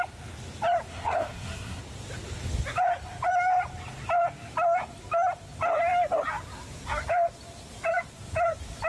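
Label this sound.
dog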